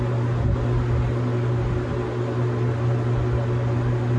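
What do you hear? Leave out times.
A steady mechanical hum, like a small motor running, with a faint hiss over it and irregular low bumps throughout.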